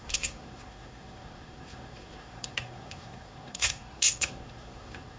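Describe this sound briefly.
Plastic prisms of a Rubik's Snake clicking as they are twisted against one another.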